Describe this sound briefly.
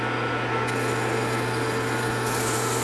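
Metal lathe running with a steady whine while turning a 6061 aluminum bar down to its major diameter.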